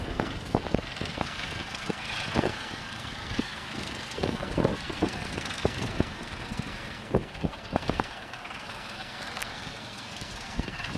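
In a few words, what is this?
airplane engine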